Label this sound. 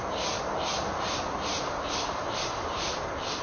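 insect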